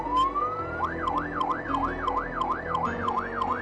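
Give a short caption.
Fire engine's siren, heard from inside the cab.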